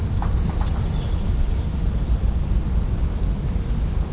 Planina v Plazeh, Soča, Slovenia - In the bushes.
I placed the microphones in low bushes, 30 cm. Altitude 1548 m.
Lom Uši Pro, MixPreII